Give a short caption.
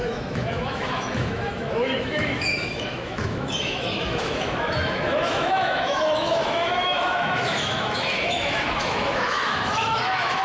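A basketball bouncing on a hardwood gym floor during play, with players' and spectators' voices echoing in the large hall.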